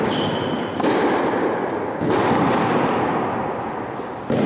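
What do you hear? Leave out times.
Tennis balls being struck by rackets and bouncing on an indoor hard court, each hit ringing out in a long echo through the large hall.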